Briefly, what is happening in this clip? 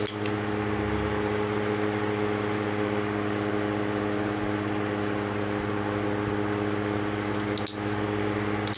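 Push-button automatic folding knife clicking sharply as its spring-driven blade is fired and handled.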